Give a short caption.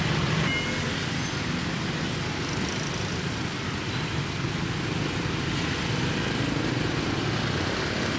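Steady street traffic of motorbikes and cars passing, a continuous engine hum and road noise.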